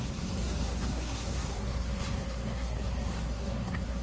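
Steady low rumble with a light hiss over it and a few faint ticks.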